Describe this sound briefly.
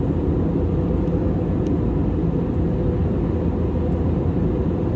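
Steady, unchanging low drone of an Airbus A320neo's engines and airflow, heard inside the cabin from a window seat over the wing.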